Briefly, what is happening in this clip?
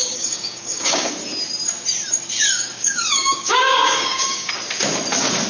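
A dog whining.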